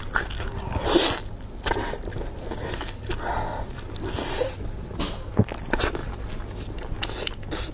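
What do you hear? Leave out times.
A person biting and chewing glazed braised pork belly close to a clip-on microphone: irregular wet, sticky smacks and clicks of mouth and fatty meat.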